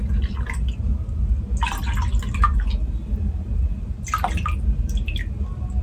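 Last of a small glass bottle of pink drink being shaken out into a wine glass: faint drips and short trickles, in a few separate spurts.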